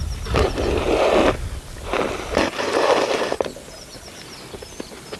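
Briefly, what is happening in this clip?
Thread drawn through rawhide during hand stitching.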